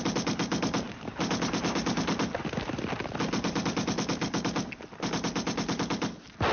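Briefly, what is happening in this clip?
Belt-fed machine gun firing long rapid bursts with short breaks, mixed with other gunfire.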